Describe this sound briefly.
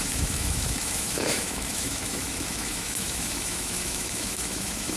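Beef stew simmering and sizzling in a saucepan over a wood fire.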